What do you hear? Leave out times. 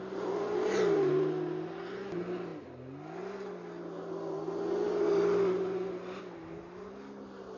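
Can-Am Maverick X3 side-by-side's engine held at high revs while it spins donuts on asphalt, its rear tires spinning and smoking.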